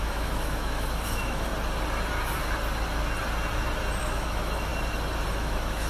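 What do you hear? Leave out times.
Steady hum and street-traffic noise on the upper deck of a Hong Kong double-decker electric tram standing still at a junction, with one constant tone running under it.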